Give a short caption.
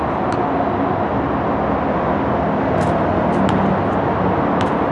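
Steady wind noise on the microphone, with a series of sharp knocks from a basketball bouncing on asphalt.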